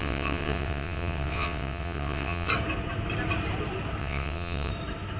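Steady low rumble of background noise, with a couple of faint clinks about one and a half and three seconds in.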